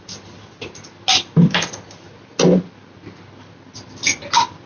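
Several short mouth noises of a person tasting a soft drink: sips and swallows, about five in a few seconds.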